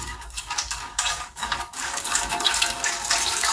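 A thin stream of water poured from a plastic jug splashing into the plastic bowl of a kitchen scale. It starts as uneven splashes and becomes a steadier, slightly louder pour about two seconds in.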